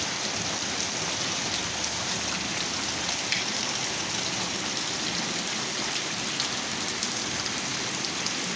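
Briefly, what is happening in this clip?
Heavy rain falling steadily onto standing water on flooded ground, with a few single louder drop hits close by.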